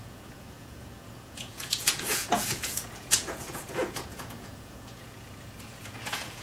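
A sheet of origami paper being folded by hand and creased flat against a desk: crisp rustles and swishes in short bursts, starting after a quiet second and a half, with a quieter spell around five seconds in.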